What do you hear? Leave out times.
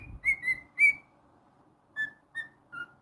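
A cockatiel whistling a tune: phrases of short whistled notes that slide up and down around one pitch, pausing a few times between phrases.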